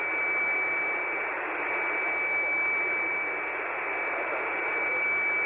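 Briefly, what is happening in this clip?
Single-sideband shortwave receiver on the 40-metre band passing steady static hiss, held to the narrow voice passband with no bass or treble.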